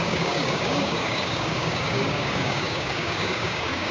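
Model passenger train running along a layout's track, a steady rolling noise, with the background chatter of a crowd.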